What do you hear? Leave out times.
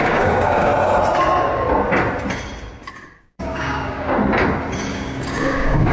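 Working steam pumping-engine machinery clattering, with repeated knocks.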